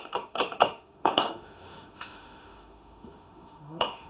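Light mallet taps on the back of a steel plane iron in a handmade infill mitre plane, each a sharp click with a short metallic ring: a quick run of four or five in the first second and a half, then two more near the end. The taps are setting the blade's depth of cut.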